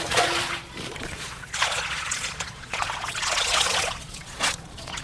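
Water splashing and trickling back into a metal bowl as handfuls of leafy greens are lifted out during washing, in several short bursts.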